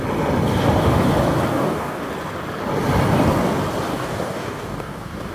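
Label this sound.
ocean waves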